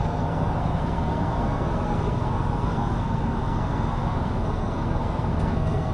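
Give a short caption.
Semi truck's diesel engine running steadily at low speed.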